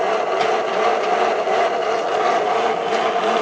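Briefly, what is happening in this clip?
Model railway train running on the track: a small electric motor whines and the wheels rattle over the rails. It runs in two short stretches that start and stop, with clicks between.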